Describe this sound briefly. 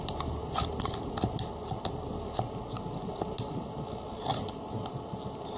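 Fingers and a wooden spoon digging into and tearing apart Play-Doh in a clear plastic cup: soft tearing and squishing, with scattered light clicks and taps against the plastic.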